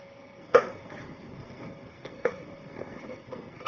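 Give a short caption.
Irregular light plastic clicks and taps as 3D-printed tube guides are pushed into place on a K40 laser cutter's painted sheet-metal tube lid.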